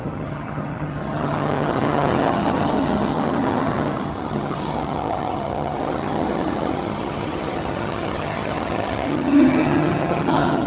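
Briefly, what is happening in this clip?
Street traffic noise: vehicle engines running and passing, a steady rumble and hiss whose character shifts several times.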